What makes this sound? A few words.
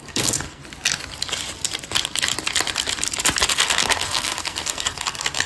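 mixing bowl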